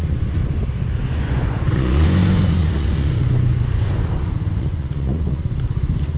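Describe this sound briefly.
Romet K125's 125cc single-cylinder four-stroke engine heard from the rider's seat while riding.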